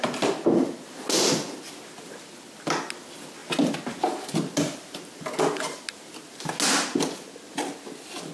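A toddler's bare hands and feet slapping and tapping on hardwood stair treads while crawling up a staircase: irregular knocks, the loudest about one and a half seconds in and again about six and a half seconds in.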